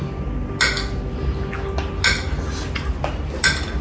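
Eating utensils clinking against a bowl and plate during a meal: three sharp clicks spaced about a second and a half apart, with a few fainter ticks, over a steady low hum.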